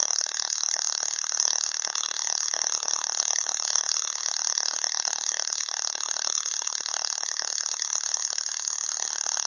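Small tabletop Tesla coil running, its sparks arcing from the chrome top sphere to a wire lead held near it: a steady, rapid, even crackling buzz.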